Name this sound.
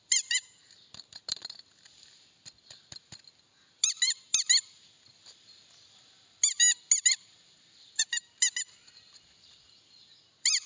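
squeeze toy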